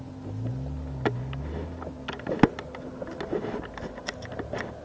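Jeep Wrangler's engine revving up and easing off under load as it crawls up a rough dirt slope, the pitch rising then falling over the first couple of seconds. Scattered sharp knocks and clicks run through it, the loudest a little after two and a half seconds in.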